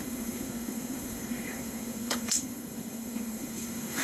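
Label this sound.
light switch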